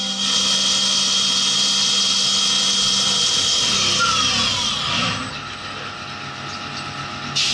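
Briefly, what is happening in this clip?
CNC mini mill's 50 mm face mill cutting across an aluminium block under flood coolant.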